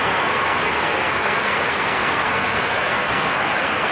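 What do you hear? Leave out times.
Steady rush of a river pouring over a dam and rapids.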